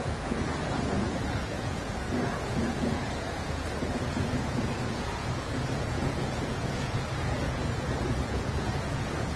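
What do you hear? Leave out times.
Heavy rain pouring steadily, a loud continuous hiss with a steady low rumble underneath.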